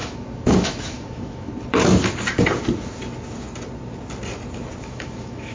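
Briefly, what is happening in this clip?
A Shetland sheepdog puppy crinkling crumpled brown packing paper and knocking about an open cardboard box.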